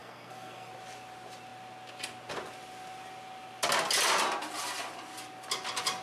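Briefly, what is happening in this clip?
Electric range's touch control panel beeping as its buttons are pressed.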